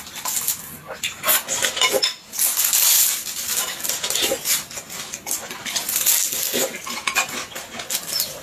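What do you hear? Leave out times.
Close-up eating sounds: biting and chewing flatbread, with repeated clinks of a spoon on a glass jar and of chopsticks on china bowls and plates.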